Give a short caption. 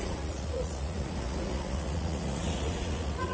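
Motor scooter running at low speed in traffic, with its engine hum and road noise mixed with the sound of surrounding cars.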